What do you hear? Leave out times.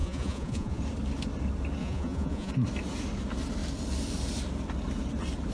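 Steady low hum inside a parked car's cabin.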